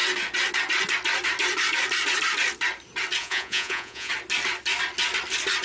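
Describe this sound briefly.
Hand milking a Saanen goat.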